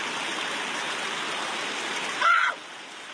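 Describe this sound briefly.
Fast river rapids rushing steadily over boulders.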